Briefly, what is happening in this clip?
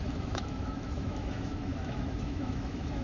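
Steady low rumble of a vehicle driving on a snow- and slush-covered road, engine and tyre noise heard from inside the cabin.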